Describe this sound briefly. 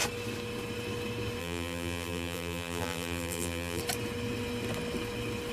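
Small metallic clicks of a hand driver and screw being worked in the Taig mill's motor mount adapter.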